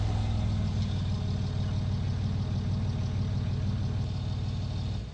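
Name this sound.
car engine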